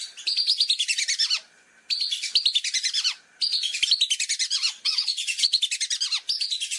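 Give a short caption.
Whistling ducks calling.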